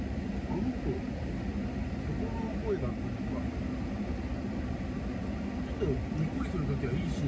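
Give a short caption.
Steady low hum inside a parked car with its engine running, with faint, low voices underneath.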